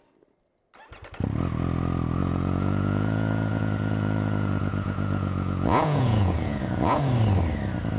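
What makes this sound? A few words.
motorcycle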